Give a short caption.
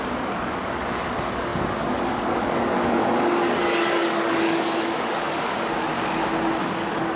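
Steady road traffic noise on a city street.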